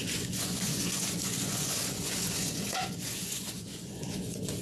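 Plastic packaging crinkling and rustling as a vacuum attachment is handled and unwrapped, with one sharp click about three seconds in, then quieter handling.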